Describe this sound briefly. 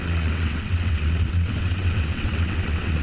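Helicopter engine and rotor running steadily in flight: a loud, constant drone with a strong low hum.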